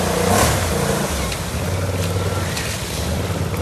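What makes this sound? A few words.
ATV engine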